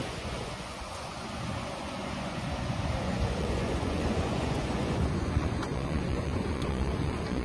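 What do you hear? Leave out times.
Muddy floodwater rushing in a torrent down a street in heavy rain: a loud, steady noise of churning water and rain.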